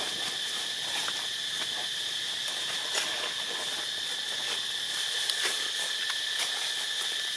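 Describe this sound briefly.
Steady chorus of insects droning at a high pitch.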